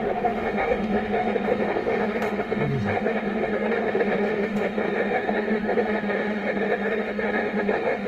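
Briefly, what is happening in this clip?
A steady machine hum with several constant tones, holding an even level throughout.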